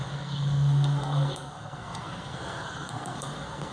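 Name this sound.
stirring stick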